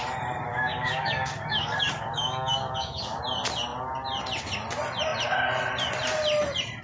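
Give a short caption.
Chickens clucking, with a rooster crowing.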